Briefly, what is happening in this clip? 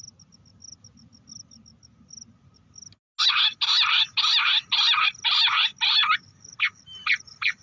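Bush quail calls.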